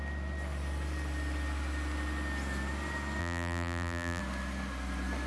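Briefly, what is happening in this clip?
Caterpillar 950G wheel loader's diesel engine running as the machine drives, with a deep steady rumble and a high whine that follows engine speed.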